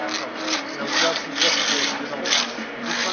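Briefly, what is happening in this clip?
Carbon-fibre tube sections of a telescopic water-fed pole sliding and rubbing against each other as the pole is collapsed, in a series of short, irregular scraping strokes.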